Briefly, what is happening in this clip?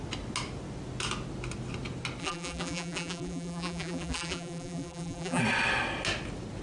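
Scattered small clicks and taps from handling a plastic garage door opener wall control and its wiring.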